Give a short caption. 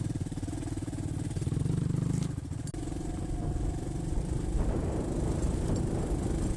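Dirt bike engine running as the bike is ridden, its revs rising and falling with the throttle.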